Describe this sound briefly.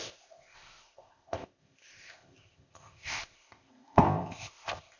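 Continuous scratching and rubbing of handwriting, with many short strokes, for most of the time.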